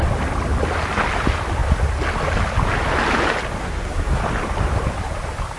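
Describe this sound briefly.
Water rushing and splashing along a sailing canoe's hull under way in choppy sea, with wind buffeting the microphone as a steady low rumble.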